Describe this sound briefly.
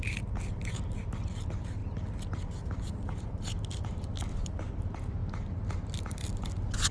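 Knife blade cutting through a small baitfish to make cut bait: a run of short crunches and scrapes as it goes through skin and bone.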